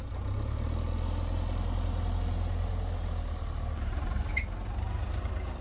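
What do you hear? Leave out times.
Heavy diesel machinery engines running hard at work, a backhoe loader and tractor, with the engine note rising and easing off several times.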